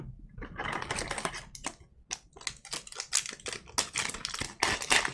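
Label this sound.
card pack wrapper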